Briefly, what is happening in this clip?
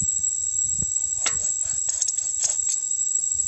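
A large knife cutting up a plucked duck on a wooden log.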